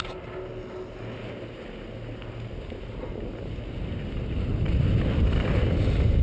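Skis sliding over groomed snow with wind rushing over the action camera's microphone, growing louder from about four seconds in as the skier picks up speed. A single sharp click just at the start.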